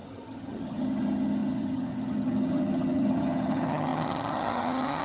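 Aston Martin V8 Vantage Roadster's V8 engine pulling away and accelerating, its note rising steadily in pitch for several seconds, then cutting off suddenly near the end.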